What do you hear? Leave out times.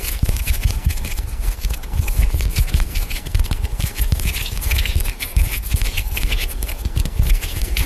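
Close-miked ASMR hand sounds: fingers rubbing and pinching together and hands moving right at the microphone, making a dense, irregular run of small clicks and soft low thumps.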